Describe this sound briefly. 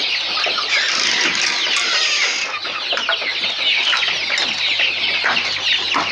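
A flock of hens and young chicks, the chicks peeping busily without pause and the hens clucking.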